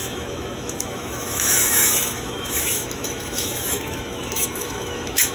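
White athletic tape being pulled off the roll and laid around an ankle: faint rustling over a steady low hum, with one short, sharp tearing sound near the end.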